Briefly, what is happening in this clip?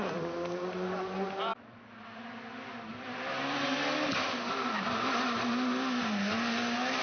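Rally car engines revving hard past the camera, the pitch climbing and dropping with each gear change and lift, in a series of short cut-together passes.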